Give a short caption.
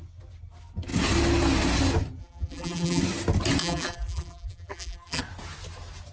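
Industrial sewing machine stitching a seam in two short runs.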